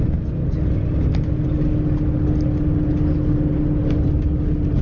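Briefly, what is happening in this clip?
Cabin noise inside a moving bus: a steady engine and road rumble with a steady drone that shifts slightly in pitch, and a few sharp rattling clicks.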